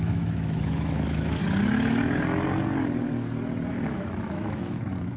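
Demolition-derby compact cars' engines running and revving. One engine's pitch rises about one and a half seconds in and falls back, then climbs again near the end, over the steady noise of other engines.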